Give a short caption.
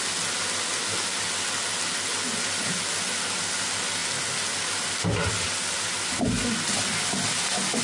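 Chicken mince sizzling in a frying pan over high heat as its moisture cooks off, stirred and scraped with a silicone spatula.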